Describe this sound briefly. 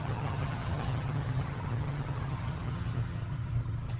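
City street traffic on wet pavement.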